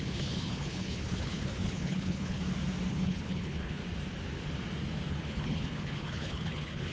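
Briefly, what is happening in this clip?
Boeing 787-8 cabin noise.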